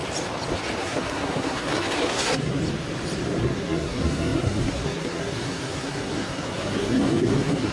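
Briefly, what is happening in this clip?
Wind buffeting the microphone, under the low whine of a radio-controlled scale rock crawler's electric motor and gears as it crawls, changing pitch with the throttle.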